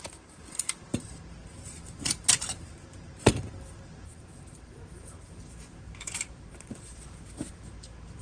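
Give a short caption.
Parts of a diecast model car being handled and taken apart: irregular light clicks and knocks of the metal body, chassis and interior pieces against each other and the hard work surface.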